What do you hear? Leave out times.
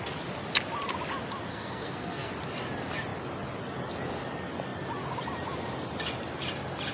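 Steady outdoor background noise with faint animal calls over it.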